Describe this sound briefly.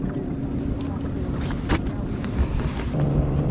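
A boat motor running steadily with a low hum.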